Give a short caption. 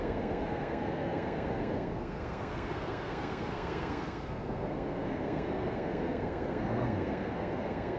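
River rapids rushing steadily over boulders, a continuous even roar of white water.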